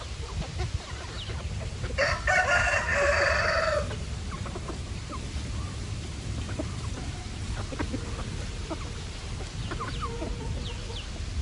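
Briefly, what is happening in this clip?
A flock of chickens clucking while feeding.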